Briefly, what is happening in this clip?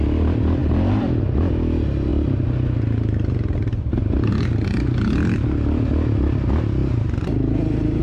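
Yamaha Raptor 700R SE's single-cylinder four-stroke engine running as the quad rides a dirt trail, its pitch rising and falling with the throttle, with loose gravel scraping and clattering under the tyres.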